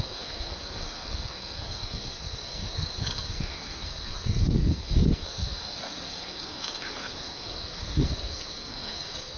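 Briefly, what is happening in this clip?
Steady high-pitched chorus of insects buzzing, with a few short low thumps.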